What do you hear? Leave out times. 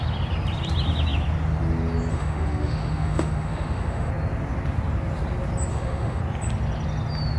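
Open-air background noise with a steady low rumble, and small birds chirping now and then.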